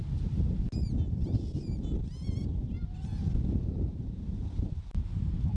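Domestic white goose honking, a run of several wavering calls from about half a second in until nearly three and a half seconds in. Under it, a steady low rumble of wind on the microphone.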